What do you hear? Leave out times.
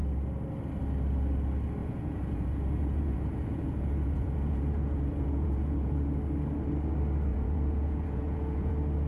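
Class 172 DMU's underfloor diesel engine and ZF Ecomat transmission under power, heard from inside the passenger saloon: a steady deep drone with a thin whine that rises slowly in pitch.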